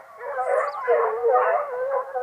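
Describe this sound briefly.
A pack of foxhounds baying in chorus, overlapping long howling cries and barks, the hounds giving tongue as they work a wild boar.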